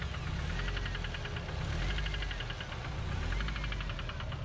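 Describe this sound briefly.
Turbocharged Nissan KA24DE engine running just after being started, a steady low rumble with a fast ticking that comes and goes.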